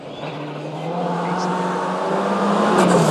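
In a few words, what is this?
rally car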